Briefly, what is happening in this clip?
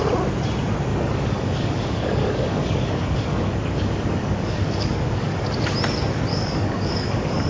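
Domestic cats yowling during mating.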